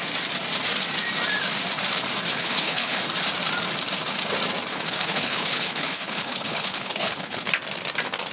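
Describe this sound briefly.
Kettle corn popping in a large open kettle.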